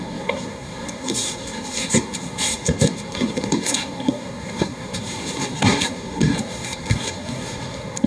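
Scattered light knocks, taps and rubs of hands pressing a plywood drawer bottom into a glued drawer box held in a strap clamp, with two sharper knocks about five and a half seconds in.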